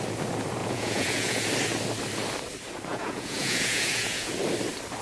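Bristles of a plastic hairbrush swept over a handheld recorder's microphones, giving two long rushing swells of noise that rise and fade.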